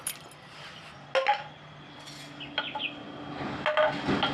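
A small metal tin can being handled on a concrete floor: a few sharp, separate clinks and knocks as it is picked up and moved, with pieces of charcoal rattling against it.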